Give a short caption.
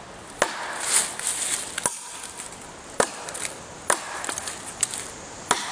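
Ontario kukri chopping into a thin standing dead sapling.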